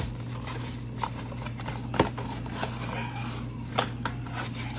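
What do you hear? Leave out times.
Hands handling medal packaging of card and paper: faint rustling with a few sharp clicks and taps, over a steady low hum.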